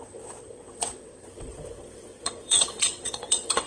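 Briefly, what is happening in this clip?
A metal spoon stirring in a glass.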